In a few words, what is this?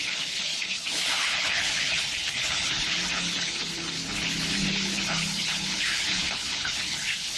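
frying food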